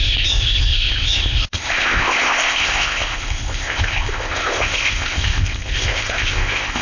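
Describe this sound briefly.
Wind buffeting the microphone.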